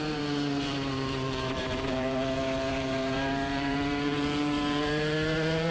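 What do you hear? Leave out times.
KTM EXC 125 two-stroke single-cylinder engine running under load while ridden.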